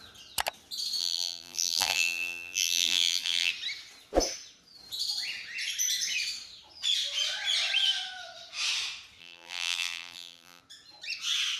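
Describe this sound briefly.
A flock of cockatiels chirping and calling over one another without pause, mostly short high chirps.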